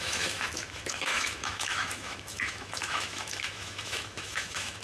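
Plastic postal bag being handled and opened by hand, crinkling and rustling in irregular crackles, the sharpest about a second in.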